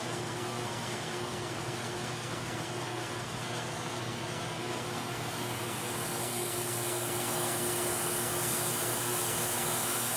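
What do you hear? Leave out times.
Steady machinery hum.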